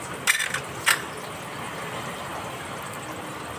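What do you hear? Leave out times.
Steady street traffic noise.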